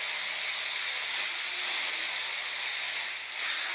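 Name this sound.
power drill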